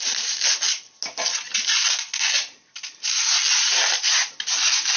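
A narrow putty knife scraping stuck-on insulating foam off a water heater's metal tank, in about four rough strokes with short breaks between them.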